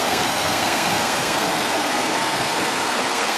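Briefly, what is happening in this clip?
A waterfall plunging from a cliff into a pool.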